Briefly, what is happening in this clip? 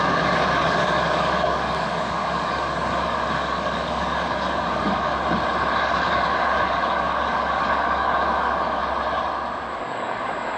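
WM-15Ak rail maintenance motor trolley with a crane passing by.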